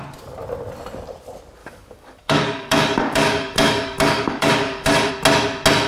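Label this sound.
hammer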